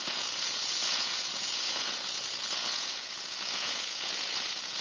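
Stick welding on AC with a 1/8-inch red 5P E6010 rod: a steady crackling arc throwing heavy spatter, staying lit even though the rod is not rated for AC. The arc noise cuts off sharply about five seconds in as the arc is broken.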